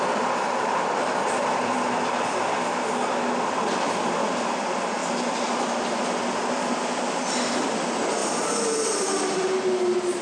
Piccadilly Train Station
Recording of a Tram inside Picadilly Train Station